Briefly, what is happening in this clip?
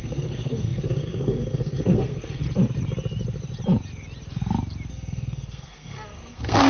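Lions growling while mating: a long, low, pulsing growl that swells a few times.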